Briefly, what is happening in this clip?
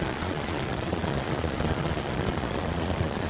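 Heavy rain falling on the fabric of a Naturehike Opalus 2 tent, heard from inside: a dense, steady patter that holds at one level throughout.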